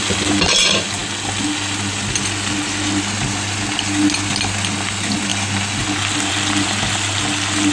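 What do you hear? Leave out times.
Chicken drumsticks and potatoes sizzling steadily in a frying pan, with a few sharp clatters.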